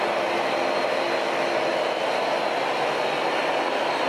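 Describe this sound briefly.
Radio-controlled model truck running, a steady even mechanical noise with a faint high whine throughout.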